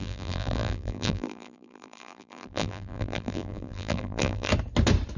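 Saab 9-3 plastic console trim piece being worked into place by hand: scraping and a run of sharp plastic clicks and knocks as its tabs and clips seat, loudest about four and a half seconds in.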